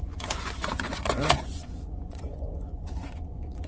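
Eating noises inside a car: crackling rustles and chewing as French fries are taken from a paper carton and eaten, loudest between about half a second and one and a half seconds in, with a short hummed vocal sound around then, over a steady low hum in the cabin.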